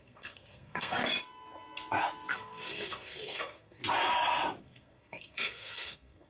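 Ceramic plates and metal cutlery clattering. A plate is set down on another with a sharp clink that rings briefly about a second in, then a fork scrapes and taps on the plate.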